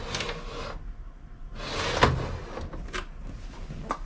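Door of a stainless-steel galley gas oven being opened and shut by hand: a click as it opens, a short rustle, then a knock about two seconds in as it closes, followed by two lighter clicks.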